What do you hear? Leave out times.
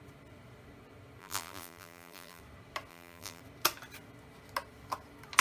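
Thin clear plastic deli tub crackling and clicking as it is handled and its lid is pried open.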